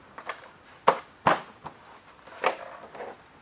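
Light knocks and clicks of parts being handled, set down and picked up on a workbench, the two loudest close together about a second in.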